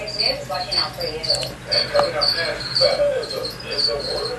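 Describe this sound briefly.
Feeder crickets chirping: a high, rapid chirp repeated over and over without a break.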